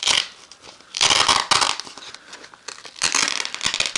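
Hook-and-loop (Velcro) fastener ripping apart as a flexible LED panel is peeled off a T-shirt's backing. There are three bursts: a short one at the start, a longer one about a second in, and a crackly one near the end.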